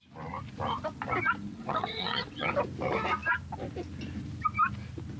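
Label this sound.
chicken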